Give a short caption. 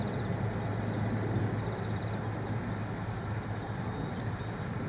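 Steady low outdoor background rumble with faint short high chirps now and then.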